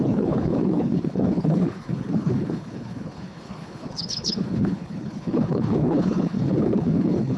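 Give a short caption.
Wind buffeting the microphone throughout, with brief high bird chirps.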